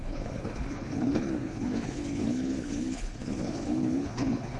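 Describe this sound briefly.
Enduro dirt bike engine, heard from on board, revving up and down continually as the throttle is worked over a rough, muddy dirt track.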